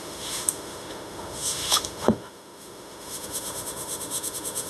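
A single sharp click a little over two seconds in, then faint rubbing of a cotton pad over long fingernails as old nail polish is wiped off.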